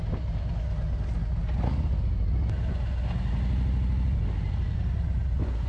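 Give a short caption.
Harley-Davidson Road Glide's Milwaukee-Eight V-twin engine running under way.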